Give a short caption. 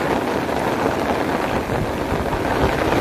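Heavy rain pouring down steadily.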